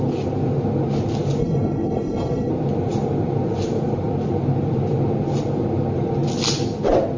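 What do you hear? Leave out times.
Red onions being peeled with a knife.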